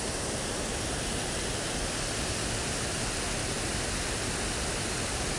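Steady rush of water pouring over a small concrete dam spillway, a loud even noise without breaks.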